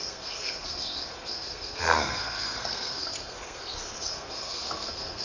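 Insects chirping in a continuous high, pulsing trill, with one brief louder sound about two seconds in.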